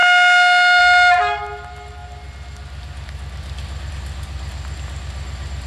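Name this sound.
locomotive horn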